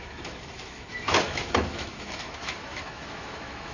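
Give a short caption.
Automated side-loader garbage trucks running at the curb.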